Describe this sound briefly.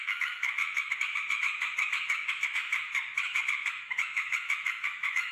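Yellow-vented bulbul (trucukan) giving a noisy, rapid, unbroken chatter, with a few brief breaks. This is a lure call used to provoke other bulbuls into answering.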